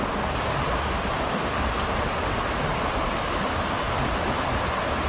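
Steady rushing noise of flowing creek water.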